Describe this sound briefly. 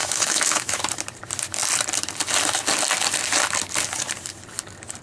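Wrapper of a pack of O-Pee-Chee hockey cards being torn open and crinkled by hand.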